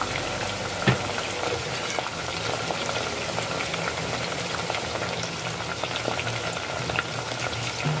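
Tofu cubes deep-frying in hot oil, a steady sizzle with fine crackling and one sharper pop about a second in.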